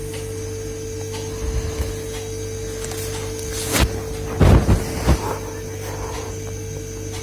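A steady low electrical hum, broken about four seconds in by one sharp click and then a quick cluster of three or four dull knocks.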